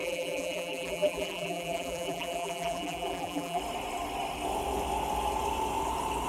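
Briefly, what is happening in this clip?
Tap water running into a glass quart jar. The tone of the filling rises steadily as the jar fills.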